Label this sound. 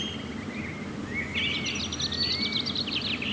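birds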